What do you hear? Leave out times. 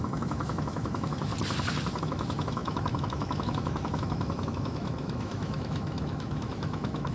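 A boat's engine running steadily with a rapid, even beat.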